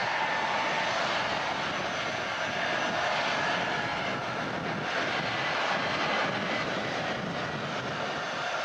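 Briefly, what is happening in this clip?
Boeing C-17A Globemaster III's four Pratt & Whitney F117 turbofan engines running at taxi power: steady jet noise with high whining tones that drift slowly in pitch.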